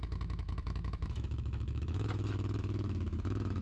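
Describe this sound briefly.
Can-Am Outlander 1000R ATV's V-twin engine running.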